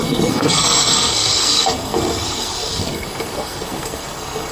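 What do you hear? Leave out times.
Scuba diver breathing through a regulator underwater.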